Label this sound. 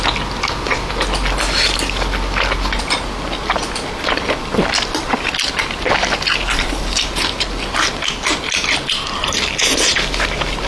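person chewing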